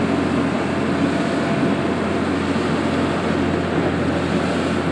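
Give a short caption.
A motorboat's engine drones steadily at trolling speed, with wash of water and wind noise over the boat.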